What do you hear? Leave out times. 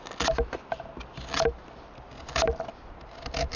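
Crinkle-cut knife slicing raw carrots into rounds on a wooden cutting board.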